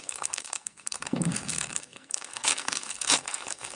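Thin plastic packaging crinkling and rustling in the hands as a small pouch of travel-size cotton pads is pulled open, in a dense, irregular run of crackles.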